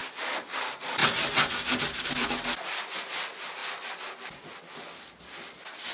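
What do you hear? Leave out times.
Damp cloth scrubbing the perforated wooden seat of a bentwood bench.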